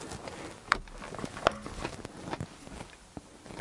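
Small flat screwdriver prying the plastic BMW roundel badge out of an E28 steering wheel hub: faint scraping with a few sharp clicks, the two loudest about a second in, under a second apart, as the badge pops loose.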